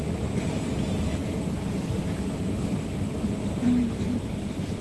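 Steady low rumble of underground train-station machinery while riding a down escalator, with a faint high steady whine above it.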